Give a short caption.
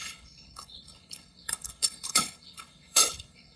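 A metal fork clinking and scraping on a plate: a few sharp clinks with soft scrapes and eating noises between them.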